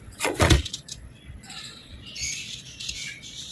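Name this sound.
budgerigar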